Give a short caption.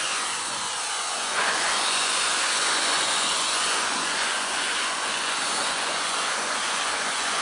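Compact handheld pet dryer blowing a steady hiss of air over a wet Labrador's coat.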